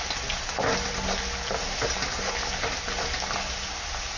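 Onions and fried bombil (Bombay duck) with red chilli powder sizzling in oil in a metal kadhai, stirred with a wooden spatula that scrapes and taps the pan now and then.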